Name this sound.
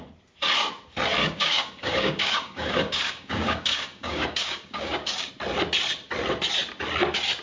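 hand plane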